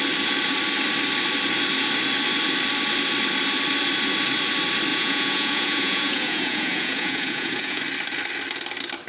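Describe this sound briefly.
Bajaj REX 500 mixer grinder running steadily with a steel jar of dried red chilli pieces, grinding them to a coarse powder.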